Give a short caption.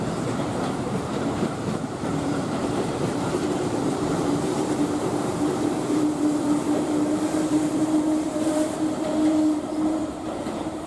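Keihan 8000 series electric train pulling away: the traction motors' whine climbs in pitch as it accelerates, over a constant rumble of wheels on rail.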